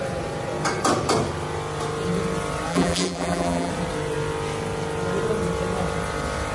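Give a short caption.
Metal clanks against a steel karahi on the stove.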